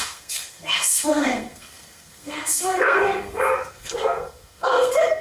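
A dog giving a few short barks and vocal sounds, with speech-like sounds in between.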